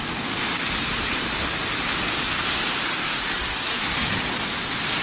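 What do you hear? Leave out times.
Mediterranean surf breaking and washing over flat shoreline rocks: a steady rush of foaming water.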